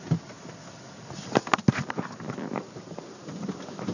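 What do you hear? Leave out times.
Automatic car wash heard from inside the car: water jets hissing onto the body and glass while cloth wash strips and brushes slap and scrub against the windows and panels.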